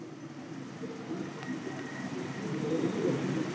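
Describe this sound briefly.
Low cooing calls, like those of pigeons or doves, fading in from silence and growing gradually louder.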